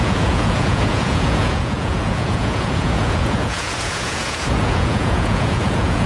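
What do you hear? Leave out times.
Steady heavy rain, an even hiss without a break.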